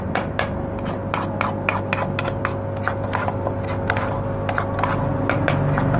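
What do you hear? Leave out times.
Metal spoon stirring and scraping damp catfish feed pellets in a plastic bowl: many irregular small clicks and scrapes of spoon against pellets and bowl.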